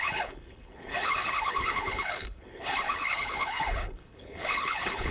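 Spinning reel being cranked to bring in a hooked fish, its gears whirring in several spells with short pauses between turns.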